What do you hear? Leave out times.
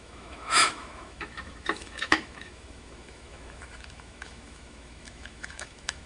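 Scissors snipping across the top of a foil trading-card pack, with the foil wrapper crinkling as it is handled and pulled open.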